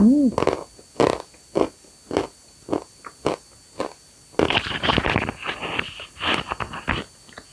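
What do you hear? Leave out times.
Crisp crunching of a lump of Sevryukovsky edible chalk being bitten and chewed, with a sharp crackle at each bite.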